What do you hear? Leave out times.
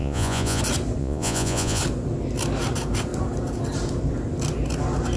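Black felt-tip Sharpie marker scratching in short, faint strokes on a painted canvas, drawing small lines.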